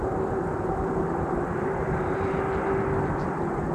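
Steady distant highway traffic, an even rumbling hiss with a faint steady hum running through it.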